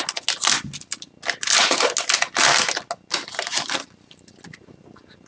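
Hockey card pack wrappers crinkling and tearing in a handful of short bursts as packs are ripped open, going quiet a little after three and a half seconds in.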